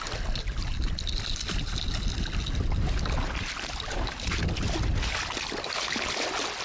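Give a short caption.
A hooked pike thrashing and splashing at the surface of shallow water in repeated surges, with water washing over the stones.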